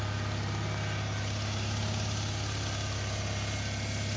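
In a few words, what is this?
tractor engine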